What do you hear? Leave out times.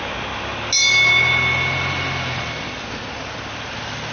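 Diesel-hauled freight train heard at a distance, its engine a steady low hum as it pulls away.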